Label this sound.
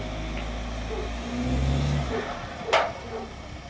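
car engine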